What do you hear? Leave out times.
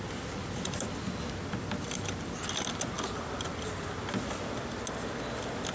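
Small metallic clicks and rattles of bolts and a metal license plate being handled and hand-threaded into a bolt-on license plate bracket.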